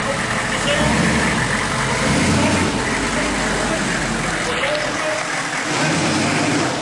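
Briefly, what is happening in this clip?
A van's engine running close by as the van moves slowly alongside, with a man shouting from its window.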